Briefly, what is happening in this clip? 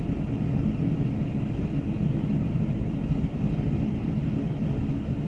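Steady low rumbling background noise that does not change.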